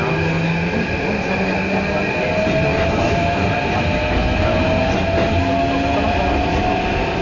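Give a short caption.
Keikyu 1500 series train's Mitsubishi IGBT-VVVF inverter and traction motors whining under acceleration, heard inside the passenger car.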